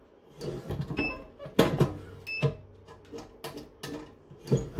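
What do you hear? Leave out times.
Swing-away heat press being worked while its clamping pressure is checked: a run of sharp clacks and knocks from the handle and platen, with several short high chirps among them.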